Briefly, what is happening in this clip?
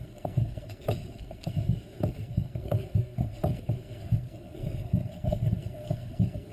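Footsteps on a forest trail carried up into a skin-on-frame canoe borne overhead.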